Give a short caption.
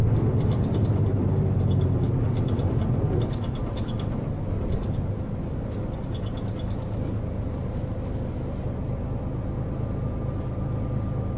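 Nissan Diesel KL-JP252NAN city bus heard from inside the cabin. Its diesel engine pulls away with a rising whine through the gears.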